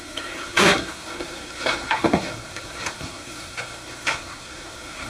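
Scattered light clicks and taps of hands and tools working a wooden rifle stock held in a vise, with one sharper knock about half a second in.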